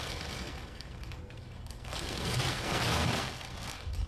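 Plastic packaging rustling and crinkling as a bagged parcel is handled: one stretch fading over the first second, then a louder stretch from about halfway through.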